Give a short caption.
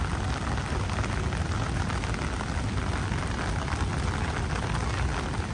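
Steady rain falling on wet pavement, a dense even hiss, with a low rumble underneath.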